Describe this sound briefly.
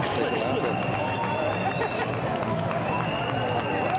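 A street crowd of many overlapping voices chattering and calling out.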